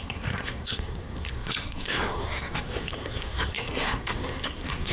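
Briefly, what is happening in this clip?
A person eating close to the microphone.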